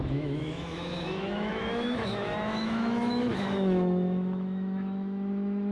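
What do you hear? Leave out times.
Rally cars driven hard past the microphone, one after another: engines revving up and down through gear changes and lifts, with the engine note sometimes held steady at high revs.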